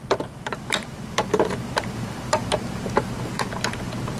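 Irregular light clicks and taps of a hex driver pressing the friction-fit plastic selector knob down onto a multimeter's rotary switch, with a louder pair of clicks near the end.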